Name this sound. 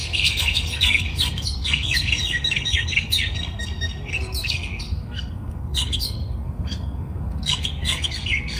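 bird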